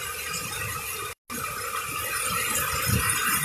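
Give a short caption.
Heavy rain pouring down in a windy storm, a steady hiss of rain on a flooded street.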